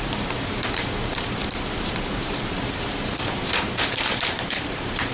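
Plastic food packaging crackling and crinkling in the hands as it is turned over. The crackles come singly at first, then in a quick cluster about four seconds in, over a steady hiss.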